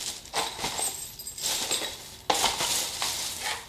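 Handling noise from packaged items on a table: light clinks and knocks with stretches of plastic packaging rustling.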